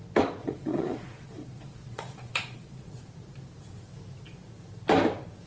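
Two sharp knocks about five seconds apart, the second the louder, with a few soft clicks between.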